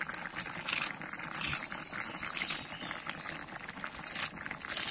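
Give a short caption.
Fish stew bubbling in a metal pot over a wood fire: a steady simmering hiss with many small pops and crackles.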